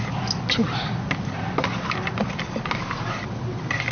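Scattered light clicks and knocks over a low steady hum, with brief fragments of a voice in the background.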